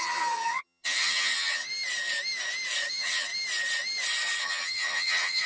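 Finger belt sander whining as it dresses MIG welds on car body steel. Its pitch rises and dips about twice a second as the belt is pressed and eased against the weld. The sound cuts out for a moment about half a second in.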